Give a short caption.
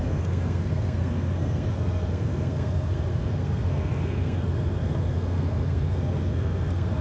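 Embraer E190 cabin noise in the climb just after takeoff: its GE CF34 turbofans at climb power and the rush of air, a loud, steady drone with a strong low hum.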